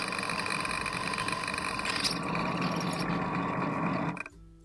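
Bench drill press running steadily as its twist bit drills a hole through a steel angle bracket. The sound cuts out briefly just before the end.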